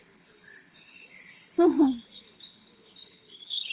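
Birds chirping faintly in the background, with one short voiced sound, a brief falling call, about two seconds in.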